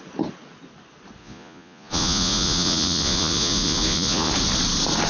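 Outdoor ambience: quiet at first, with a few faint knocks and one sharp tap about half a second in, then about two seconds in a louder steady high hiss cuts in suddenly and holds.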